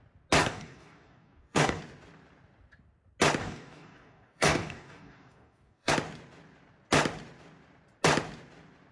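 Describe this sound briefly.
Black Rifle Arms C.A.P.S. external-piston AR-style rifle fired unsuppressed in semi-auto.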